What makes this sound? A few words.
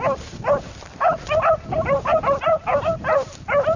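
beagle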